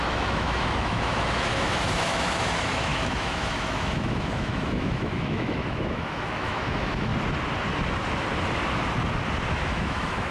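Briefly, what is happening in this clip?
Jet airliner engines running at the airport.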